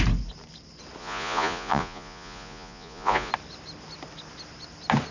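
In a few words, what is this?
knocks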